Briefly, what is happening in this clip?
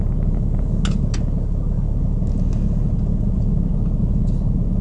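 Steady low engine rumble of an idling car, even throughout, with a few faint ticks.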